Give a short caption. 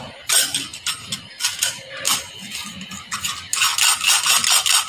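Brass sev press being handled and fitted together.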